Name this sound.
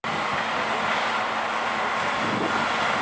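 maintenance vehicle engine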